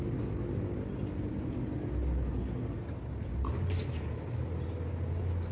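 Steady low hum of a running engine, like a vehicle idling, with a brief sharp sound about three and a half seconds in.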